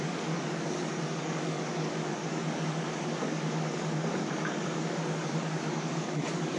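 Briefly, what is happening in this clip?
Steady whir of room cooling fans running, with a constant low hum.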